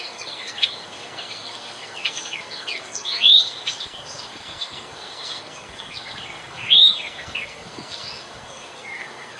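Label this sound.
eastern towhee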